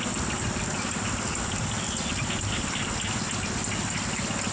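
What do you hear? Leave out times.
Outdoor rural ambience: a steady high-pitched hum.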